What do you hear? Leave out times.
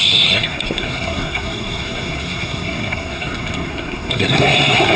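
A scuba diver breathing underwater through a regulator.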